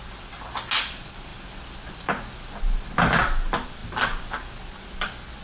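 Scattered light clicks and taps of small metal hardware, such as screws and bearing wheels, being handled and fitted on a CNC router's aluminium frame. There is one sharp click about half a second in and a busier cluster of clicks and knocks around three seconds in.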